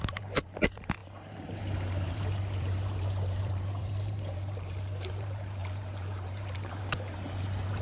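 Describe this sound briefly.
Flowing river water over a steady low hum.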